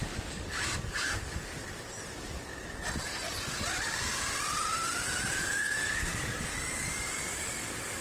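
Arrma Kraton 6S RC truck's brushless motor and drivetrain whining. Two short throttle blips come about half a second in, then a long whine rises steadily in pitch for about four seconds as the truck speeds up, and levels off near the end.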